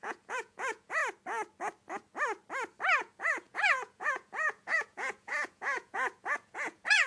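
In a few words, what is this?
puppy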